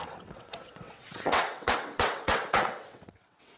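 Rubber mallet knocking vinyl plank flooring into place: rustling handling noise, then about five sharp knocks in quick succession in the second half.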